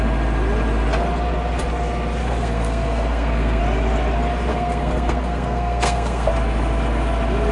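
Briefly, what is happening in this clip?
Landini Blizzard 65's Perkins 4.0-litre four-cylinder diesel running steadily while the tractor pulls a fixed-tine harrow, with a steady whine over the engine rumble. A few sharp knocks and rattles break in now and then.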